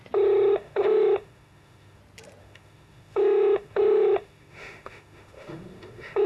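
Phone ringback tone of an outgoing call waiting to be answered: a low steady tone in double rings, ring-ring, every three seconds. There are two full double rings and the first ring of a third near the end.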